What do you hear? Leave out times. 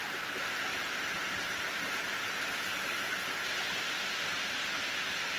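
Steady rain falling on trees and coconut palms, an even hiss that holds without a break.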